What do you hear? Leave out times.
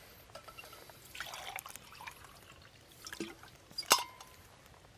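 Stainless steel percolator pot clinking and knocking as its lid is worked and it is set down on a small metal stove.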